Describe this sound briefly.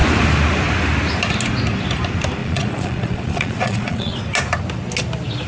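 Scattered light clicks and knocks of plastic and metal as a fuel rail with its injectors is worked loose by hand from the engine's intake manifold.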